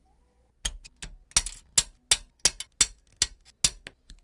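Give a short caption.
Small plastic model-kit parts clicking as they are handled and pressed together with fingers and metal tweezers.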